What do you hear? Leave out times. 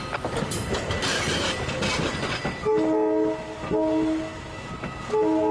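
Metra commuter train rolling slowly past, its wheels rumbling and clicking over the rail joints.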